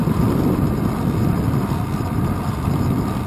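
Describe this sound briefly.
Riding noise picked up by a camera mounted on a bicycle's handlebars: a continuous rumble of road, wind and passing city traffic.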